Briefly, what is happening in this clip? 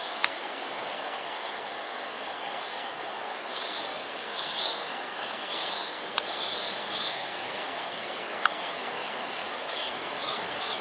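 Steady high-pitched drone of forest insects holding two constant tones.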